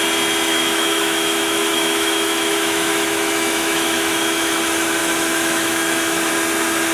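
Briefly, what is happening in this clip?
Makita router on a Onefinity CNC machine running steadily while it cuts grid lines into the spoil board, with a shop vacuum drawing dust through the hose at the same time. A constant whine over a steady hiss.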